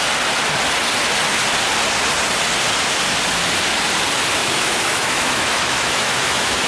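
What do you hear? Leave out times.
Heavy rain falling on an umbrella held over the microphone, a steady even hiss, mixed with traffic on the wet road.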